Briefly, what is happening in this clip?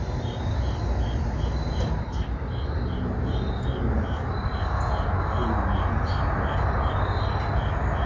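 An insect chirping in a fast, even rhythm without a break, over a low steady rumble.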